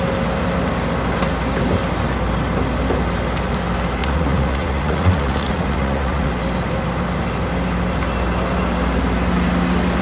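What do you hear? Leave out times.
Case CX210D excavator's diesel engine running steadily as the machine works, with sharp knocks from the bucket.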